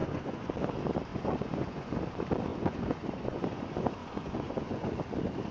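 Road and wind noise inside a moving car, with rough, uneven buffeting on the microphone.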